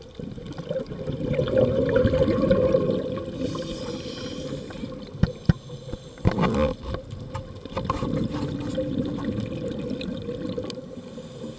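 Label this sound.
scuba bubbles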